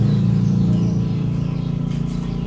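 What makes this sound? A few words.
vehicle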